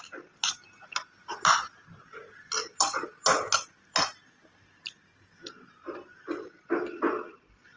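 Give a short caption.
Metal spoon and fork clinking and scraping against a plate of rice, in scattered sharp clicks that come in quick clusters, with soft chewing sounds between them.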